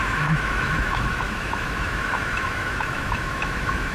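Horse's hooves clip-clopping on a tarmac road, steady hoofbeats about three a second, over a steady background hiss.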